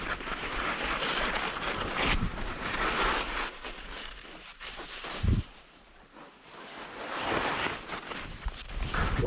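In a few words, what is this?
wind noise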